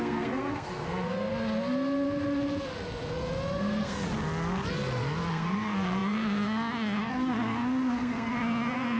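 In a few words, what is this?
drone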